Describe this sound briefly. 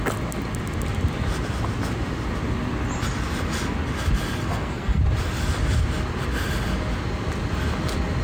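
Outdoor ambience: a steady low rumble.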